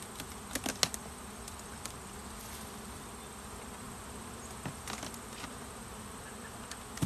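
Honeybees buzzing around an opened hive, a faint steady hum, with a few sharp clicks and cracks about half a second in, around four and a half seconds in and near the end as the propolis-glued hive boxes are worked loose.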